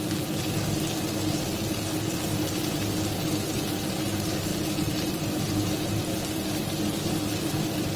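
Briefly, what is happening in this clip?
Green beans, potato slices and fish frying in a kadai, a steady unbroken sizzle over a low steady hum.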